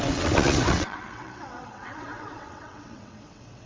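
A loud rushing noise that cuts off abruptly about a second in, leaving a much quieter stretch with faint traces of a voice.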